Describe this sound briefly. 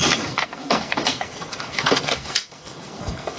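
Clicks, knocks and scrapes of a Remington 700 rifle's barreled action being worked into a Magpul Hunter polymer stock, with a few short high squeaks.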